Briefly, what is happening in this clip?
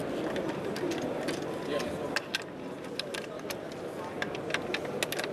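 Steady background chatter of a busy hall, with scattered sharp clicks and knocks as a carbon-fibre mid-level spreader is fitted to a flowtech 100 tripod's legs and adjusted.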